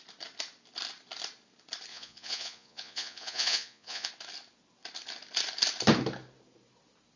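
MoYu RS3 M 2020 3x3 speedcube turned very fast in a speed solve: rapid clacking of the layers in quick runs with short pauses for about six seconds, ending with a low thud as the solved cube is put down on the timer mat.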